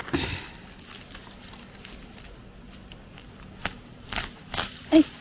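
Lemongrass clump worked by hand: dry leaves and stalks rustling and crackling as stalks are pulled, with a few sharp snaps in the last two seconds.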